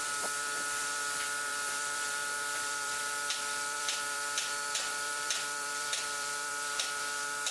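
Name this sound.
spray gun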